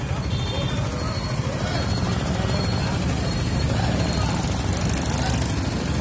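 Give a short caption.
Street traffic noise with an engine idling steadily close by, amid a crowd's voices.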